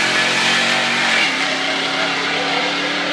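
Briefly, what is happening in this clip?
Drag race launch.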